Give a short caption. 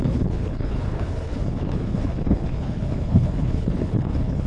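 Motorcycle engine running under way, with wind rushing over the microphone.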